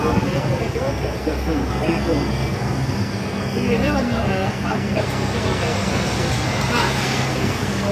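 People talking over the steady low hum of a train standing at the platform.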